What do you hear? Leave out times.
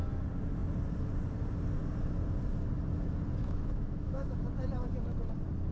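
Inside a moving car's cabin: a steady low rumble of engine and road noise.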